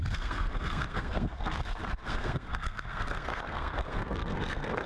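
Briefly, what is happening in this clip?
Whitewater rapids rushing and crashing around an inflatable raft.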